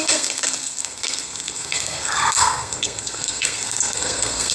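Tempering in hot oil: curry leaves, dried red chilli and mustard seeds sizzling in a metal pot with scattered crackles and pops, and a wooden spatula stirring them.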